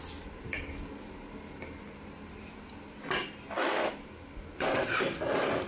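Hard parts handled on a wooden tabletop: a sharp click about three seconds in, then a few short bursts of clatter and rubbing as the aluminium extrusion with its stepper motor and plastic mount is picked up.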